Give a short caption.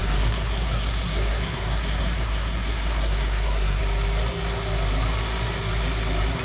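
Doosan DX140W wheeled excavator's diesel engine running steadily under digging work, a constant low rumble with a steady hum on top.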